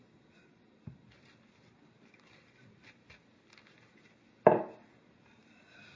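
Wooden rolling pin rolling and rubbing over floured dough on a countertop, with faint scuffs, a low thump about half a second in and one sharp wooden knock a little before the end, the loudest sound.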